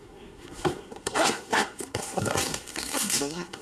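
A cardboard trading-card blaster box being cut and torn open: a knock about a second in, then a quick run of sharp scraping and tearing strokes, followed by lighter rustling of the cardboard.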